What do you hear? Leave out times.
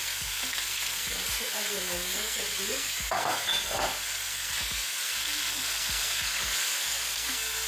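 Marinated beef and sliced red onions sizzling as they fry in oil in a frying pan.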